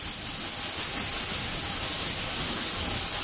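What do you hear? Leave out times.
Automatic leather spray-finishing machine running: a steady hiss from the spray guns and booth machinery.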